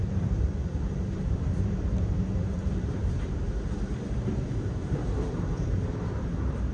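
In-car ride noise of a high-speed traction elevator climbing at about 700 feet per minute: a steady low rumble with a faint hum. It eases slightly near the end as the car slows for the top floor.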